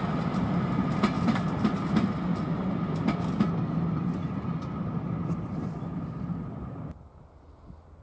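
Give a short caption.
Diesel locomotive hauling passenger coaches passes close by under power.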